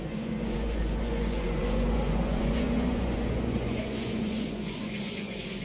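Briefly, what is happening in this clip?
Electric nail drill grinding down a toenail with a sanding bit: a steady motor hum under a scratchy sanding sound as the bit works the nail.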